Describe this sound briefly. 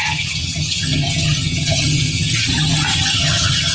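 Water running from a kitchen tap onto mushrooms held in a plastic colander and splashing steadily into a stainless steel sink.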